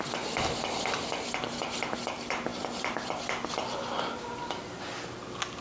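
Shock pump being worked on a RockShox Revelation fork's air spring: rapid, even clicking, about four clicks a second, as air goes in to push the rod back out. The clicking stops a little before four seconds in, and a single click follows near the end.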